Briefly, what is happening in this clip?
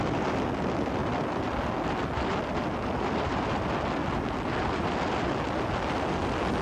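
Steady wind noise on the microphone of a camera moving along a road, with the rush of road traffic underneath.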